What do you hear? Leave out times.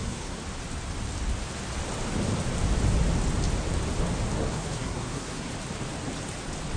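Thunderstorm: steady rain with rolling thunder.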